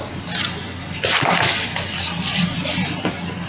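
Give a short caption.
Paper rustling and soft knocks from a picture book being handled and its page turned.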